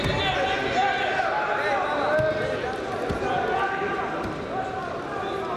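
Heavyweight Greco-Roman wrestlers grappling on the mat, with a few dull thuds of bodies hitting it, under men's voices shouting.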